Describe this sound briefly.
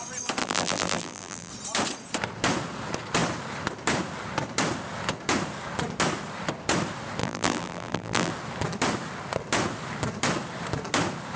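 M2 .50 caliber heavy machine gun firing repeated bursts of automatic fire.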